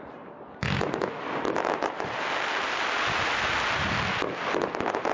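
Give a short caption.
Aerial fireworks display.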